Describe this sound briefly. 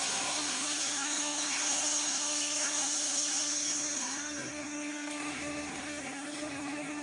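Twin horizontal circular saw blades of a KP58 sawmill, driven by electric motors, running through a log: a loud, steady whine with several tones and a strong hiss.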